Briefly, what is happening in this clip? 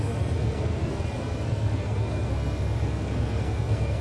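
Cummins ISL9 diesel engine of a 2011 NABI 40-SFW transit bus, heard from aboard the bus: a steady low rumble with no clear change in engine speed.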